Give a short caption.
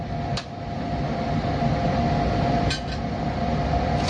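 Kitchen range-hood exhaust fan running steadily, a constant rushing noise with a steady hum, with a few light clinks scattered through.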